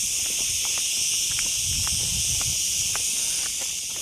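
Cicadas buzzing in a steady, continuous high-pitched chorus, with faint scuffs of footsteps in flip-flops on a gravel path.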